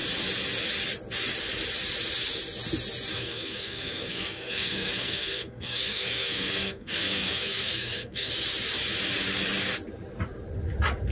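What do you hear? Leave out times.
Airbrush spraying paint in a steady high hiss, cut by about eight short gaps as the trigger is let off.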